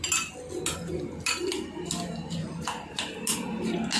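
A metal spoon clinking against a drinking glass as crushed watermelon and mint are stirred and pressed in it: soft, irregular clicks, about eight of them.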